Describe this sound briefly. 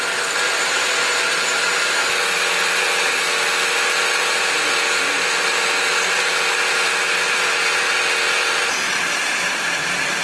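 Hwacheon C1 CNC turning center machining an aluminium (AL 6061) part with a 10 mm rotating live tool: a steady machining whine with cutting noise.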